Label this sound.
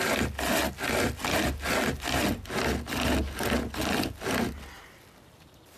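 pocket chainsaw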